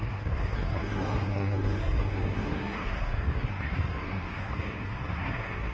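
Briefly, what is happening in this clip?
Road traffic running along a city boulevard, a steady noisy rumble.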